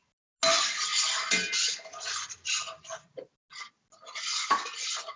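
A metal spoon scraping and clinking against a saucepan in a string of short, irregular strokes, as flour is stirred into melted butter to start a roux for the sauce.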